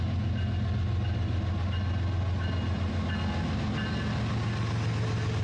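A train running: a steady, loud low hum with short high-pitched tones coming and going above it.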